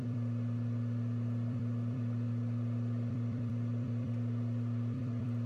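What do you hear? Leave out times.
A deep, steady hum that does not change at all.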